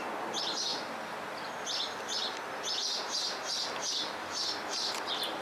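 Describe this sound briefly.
Small birds chirping in quick repeated notes.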